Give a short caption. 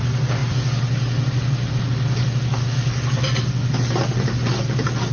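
Rice noodles, meat and vegetables stir-frying in a wok with a steady sizzle, a metal ladle clanking and scraping against the wok now and then. A steady low hum runs underneath.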